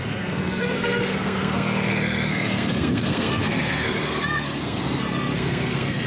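Tour bus's diesel engine running as it approaches and pulls up, growing louder toward the end, with a few short horn toots.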